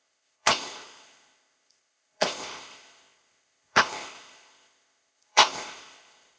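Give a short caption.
Handgun fired at a slow, steady pace.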